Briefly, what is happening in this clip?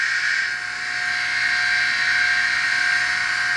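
Four MiniScribe 3425 hard drives with their covers off spinning up together: a whir that starts suddenly.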